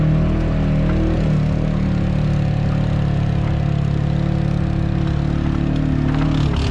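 ATV engine running at a steady, moderate speed while riding a dirt trail. Its note changes near the end, with a few knocks.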